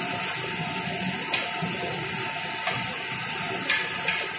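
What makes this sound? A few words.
cooking pot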